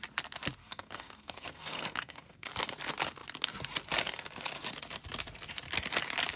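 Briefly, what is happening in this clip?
Plastic blind-bag packet crinkling as it is picked up and handled, with irregular crackles throughout.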